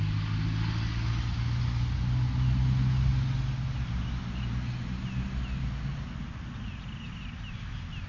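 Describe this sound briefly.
A road vehicle going past.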